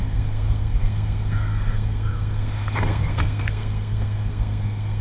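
Steady low electric hum from the boat, with a thin steady high whine above it. A few short bird calls come around the middle, including a curling call about one and a half seconds in and brief sharp calls about a second later.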